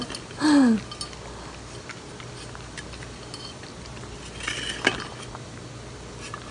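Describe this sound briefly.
A cat chewing soft, moist chicken cat food from a stainless-steel bowl: faint, irregular wet clicks and smacks, with occasional light knocks against the bowl.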